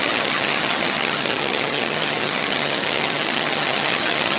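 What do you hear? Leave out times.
Waterfall pouring into a plunge pool: a steady, unbroken rush of falling water.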